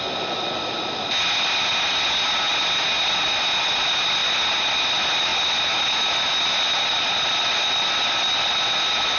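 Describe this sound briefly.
F-35B's F135 turbofan engine running at idle: a steady high whine over a rush of jet noise.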